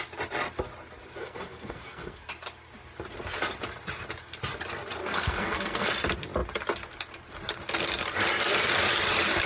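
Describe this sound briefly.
Cardboard packaging being handled: scattered scrapes, taps and knocks as the box lid and its flaps are lifted.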